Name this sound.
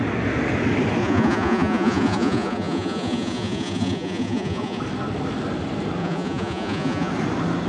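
city ambience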